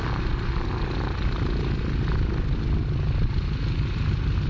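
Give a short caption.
Boeing Stearman biplane's radial engine running at taxi power, propeller turning, as the aircraft taxis past.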